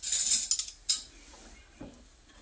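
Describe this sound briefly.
Rummaging in a drawer: small metal table decorations clinking and clattering together, with tissue paper rustling, in three bursts of handling.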